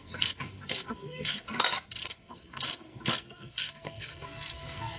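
Ratchet wrench clicking in short strokes, sharp clicks about twice a second, as the bolt through the rear lower arm and trailing arm is backed out.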